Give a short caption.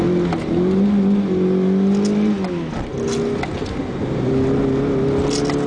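1991 VW Jetta 16V's 16-valve four-cylinder engine, heard from inside the cabin during a hard autocross run. It revs up and drops back again and again.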